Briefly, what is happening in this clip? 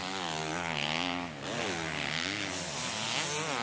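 Several 250cc motocross bikes racing, engines revving hard, with the pitch rising and falling over and over as riders open and close the throttle. The sound swells and fades as bikes come past one after another.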